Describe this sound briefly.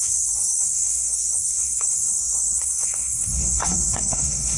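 Steady high-pitched insect chorus.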